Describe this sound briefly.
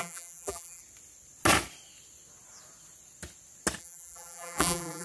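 Axe chopping a log of firewood.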